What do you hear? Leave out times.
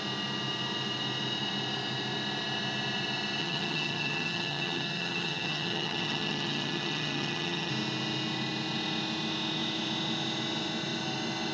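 Studer A80 reel-to-reel tape recorder running, its tape transport turning the reels. The sound is picked up by contact microphones on the chassis and mixed with the room sound. It is a steady mechanical hum of motors and transport, with several held tones that drift slowly in pitch.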